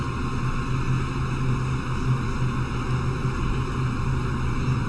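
Steady low hum with an even hiss: constant background noise from the recording setup, with no clicks or other distinct sounds.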